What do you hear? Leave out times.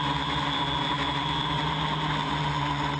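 Homebuilt drone's motors and propellers whining steadily, heard loud and close from the camera mounted on the drone, the pitch wavering slightly as it manoeuvres.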